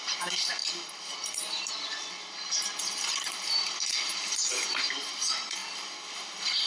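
Steel surgical instruments clicking and clinking against each other in quick, irregular taps: needle holder, forceps and retractors being handled while the anterior rectus sheath is sutured closed.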